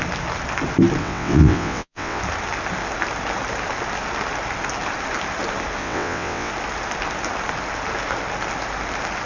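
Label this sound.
background noise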